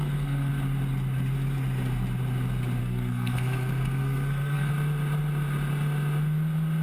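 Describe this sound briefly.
Race truck engine heard from inside the cab, running hard.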